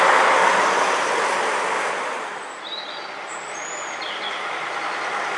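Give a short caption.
Engines of vintage front-engined double-decker buses approaching and driving past one after another, swelling to three loud pass-bys.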